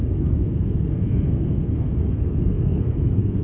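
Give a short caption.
Steady low rumble of engine and airflow noise inside the cabin of an Airbus A330-200 on its descent to land.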